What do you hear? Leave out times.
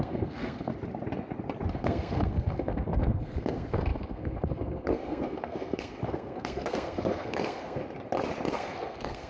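Fireworks and firecrackers going off all over a city at once: a continuous barrage of bangs and crackling with no pause.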